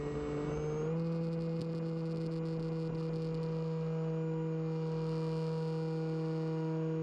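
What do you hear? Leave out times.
Electric motor and propeller of an RC trainer plane, heard close up from an onboard camera.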